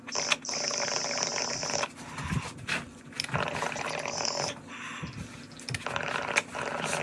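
A silicone dab rig being hit: water bubbling in the rig and air hissing past the glass carb cap on the quartz banger, in a few long draws broken by short pauses.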